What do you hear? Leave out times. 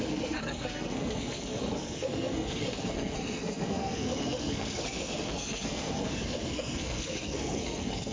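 Electric commuter train passing close by: a steady, loud running noise of the wheels on the rails.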